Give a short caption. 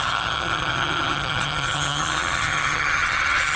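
Radio-controlled hydraulic mini excavator working, its pump whirring steadily over a hiss while the arm swings and moves.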